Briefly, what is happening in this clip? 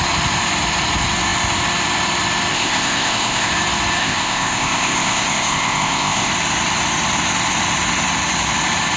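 Lindner transporter's engine running steadily at a constant speed to drive the Vendrame slurry tanker's lobe pump while the jet gun sprays a continuous stream of liquid manure. Steady mechanical rumble with a constant whine over it.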